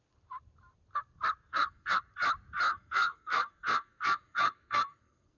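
Series of hen turkey yelps on a turkey mouth call: two soft notes, then about a dozen loud, evenly spaced yelps at about three a second that stop abruptly. It is a loud calling sequence meant to strike a gobbler into answering.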